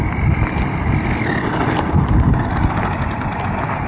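Wind buffeting the microphone, with the faint whine of an electric RC buggy's 2250 kV brushless motor as it drives in over gravel. The whine rises slightly during the first second and a half.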